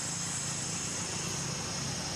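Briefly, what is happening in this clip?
Steady high-pitched insect chorus.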